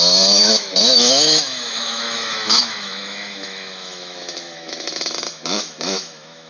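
Kawasaki KX60's small two-stroke single-cylinder engine revving up and down as the bike pulls away, then running at a steadier pitch and growing fainter as it rides off.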